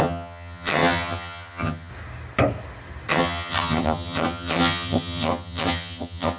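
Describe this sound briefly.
Body hammer striking the dented steel quarter panel, worked from behind with a body spoon to knock out the damage.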